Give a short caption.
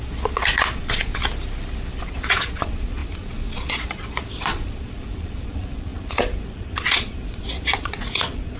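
A deck of reading cards being shuffled and drawn: faint, irregular card snaps and flicks, about a dozen spread through, some in quick pairs.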